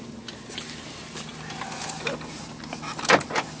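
Pickup truck engine running with a low, steady hum, heard from inside the cab, with a couple of brief knocks near the end.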